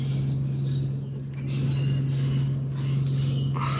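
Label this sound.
hum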